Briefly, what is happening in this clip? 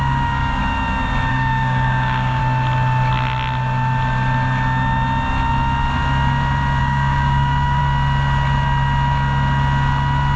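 Radio-controlled model airplane's motor and propeller running, heard from a camera on board.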